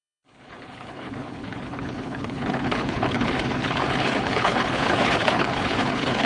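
Silence, then a steady rain-like hiss with crackle and a low hum underneath fades in about half a second in, growing louder for a few seconds before holding steady.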